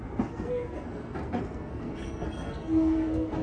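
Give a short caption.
5300-series electric train running slowly along a station platform, its wheels clacking over rail joints and points.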